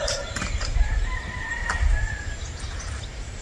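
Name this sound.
rooster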